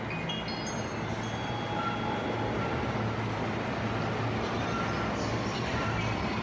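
Freight train running past on the rails: a steady, dense rumble of wheels and machinery that grows louder about one and a half seconds in, with a few short high tones over it.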